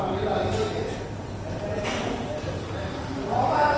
El taller del maestro artesano y orfebre Eligio Rojas. Tiene dos perros y una lora.